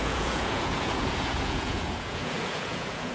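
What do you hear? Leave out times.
Surf washing onto a beach at night, with wind rumbling on the microphone.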